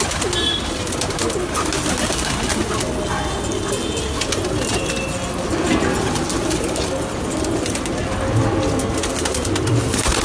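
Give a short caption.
Domestic pigeons cooing continuously.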